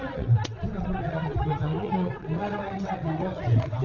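Several people chatting at once, voices overlapping, with a single brief sharp knock just over half a second in.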